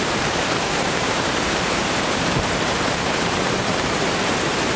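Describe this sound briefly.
Distant aerial fireworks shells bursting: a few faint, short thuds over a steady rushing noise.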